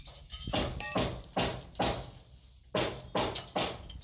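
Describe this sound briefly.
Hammer blows on wooden concrete formwork: sharp knocks coming irregularly, often two or three in quick succession.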